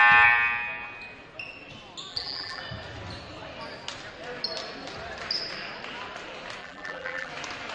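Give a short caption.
Sneakers squeaking and a basketball bouncing on a hardwood gym floor.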